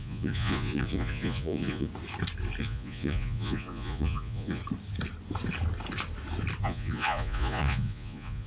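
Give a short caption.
Australian kelpie bitch licking her young puppy: faint, irregular wet licking and smacking sounds.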